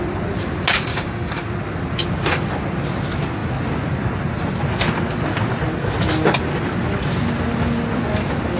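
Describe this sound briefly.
Automatic car wash heard from inside the car: a steady rumble of water spray and cloth brush strips washing over the glass and body. Sharp knocks and slaps come through it as the brushes strike the car.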